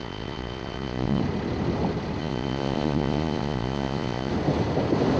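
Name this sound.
reversing alarm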